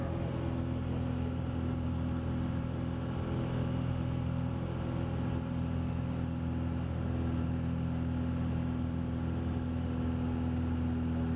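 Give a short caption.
Cessna 172's piston engine and propeller heard inside the cabin in cruise flight: a loud, steady drone with no change in pitch.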